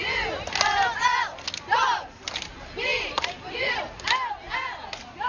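A group of cheerleaders shouting a cheer together in rising-and-falling calls, with sharp hand claps between the calls.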